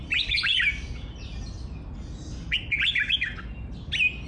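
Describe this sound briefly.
Caged red-whiskered bulbuls singing.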